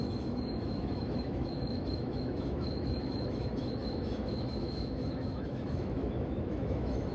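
Vintage IND R1-9 subway car running through a tunnel: a steady rumble of the car and track with a thin, high-pitched wheel squeal running over it, breaking off briefly a few times.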